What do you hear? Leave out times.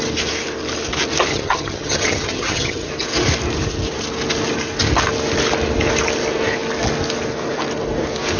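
Sand-and-cement chunks crumbled by hand into a tub of muddy water: irregular gritty crunching with patters and splashes as the pieces drop into the water.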